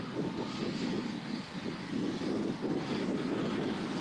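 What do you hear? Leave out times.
Class 52 2-10-0 steam locomotive 52 6106 working hard under load.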